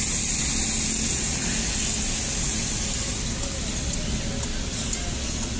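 Car engine idling at a standstill, heard from inside the cabin, with street traffic around it: a steady low rumble.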